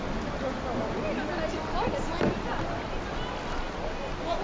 Pont de la Côte de Clermont, Côte de Clermont, Clermont-le-Fort, France - Pont de la Côte
river, bird, walke, r water, kayaker
France métropolitaine, France, 25 September 2022, 15:20